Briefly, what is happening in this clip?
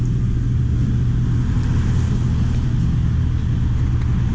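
Steady low rumble of street traffic, unchanging throughout.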